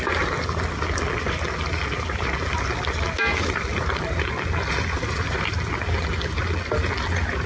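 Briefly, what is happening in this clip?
Cassava curry simmering in a metal wok, a steady bubbling hiss as it is stirred.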